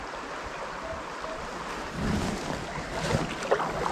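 Steady rush of flowing river water. In the second half, a low handling bump and then irregular small clicks and rattles as a spinning reel is wound in.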